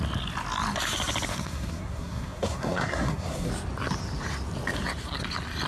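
An English bulldog puppy and another dog play-wrestling, making short, irregular dog noises throughout.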